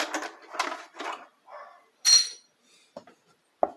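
Small metal clicks and rattles as a snap-on presser foot is released from a sewing machine's presser bar and handled, then one loud, ringing metal clink about two seconds in, followed by a couple of faint clicks.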